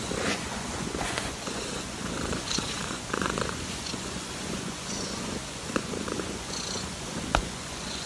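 Tabby cat purring steadily and softly while being stroked close to the microphone, with a few light clicks near the start and near the end.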